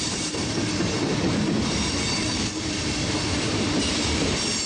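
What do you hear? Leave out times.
Freight cars of a CSX mixed freight train rolling steadily past: a continuous rumble of steel wheels on rail, with thin, high wheel squeals coming and going.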